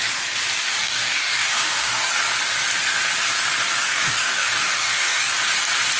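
Beef chunks searing in a hot wok, a steady sizzle of frying meat, while they are turned over with tongs.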